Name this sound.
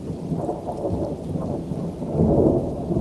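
thunder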